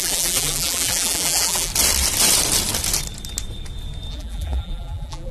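Thin plastic packaging crinkling and rustling as a pair of flip-flops is pulled out of it. The crinkling stops about three and a half seconds in, and a few faint clicks follow.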